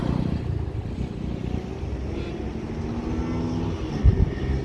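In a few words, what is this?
wind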